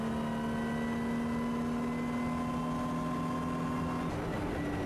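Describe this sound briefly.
Lotus race car's engine pulling hard up through the gears, heard inside the cabin.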